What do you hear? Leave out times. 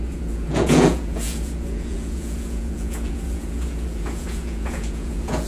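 Sharp clicks and creaks from hands-on knee manipulation on a padded massage table.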